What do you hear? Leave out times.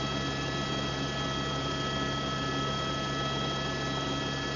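Helicopter in flight, heard through the crew's intercom microphone: a steady hum with several higher steady tones, unchanging throughout.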